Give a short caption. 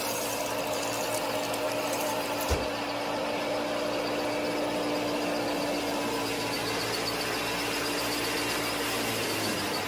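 Small motors of a miniature model tractor and wheat thresher running with a steady multi-tone mechanical whine.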